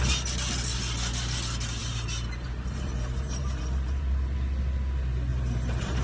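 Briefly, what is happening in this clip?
Heavy diesel earthmoving machinery running steadily with a constant low engine drone.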